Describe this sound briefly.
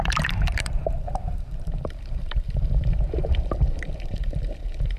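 Underwater sound picked up by a camera held below the surface.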